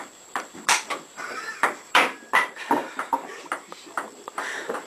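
Ping pong ball clicking off paddles and the table top in a rally, a quick irregular run of sharp clicks.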